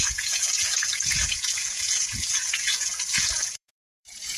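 Borewell water pumped by air compressor, gushing and splashing with irregular low surges. The sound cuts out briefly near the end, then the gushing resumes.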